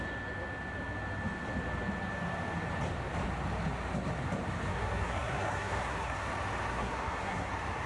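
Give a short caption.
A JR West Super Matsukaze limited express, a KiHa 187 series diesel multiple unit, pulls slowly into a station platform, its engines and wheels rumbling steadily.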